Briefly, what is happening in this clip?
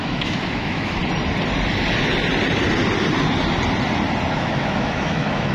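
Road traffic noise with wind buffeting the microphone.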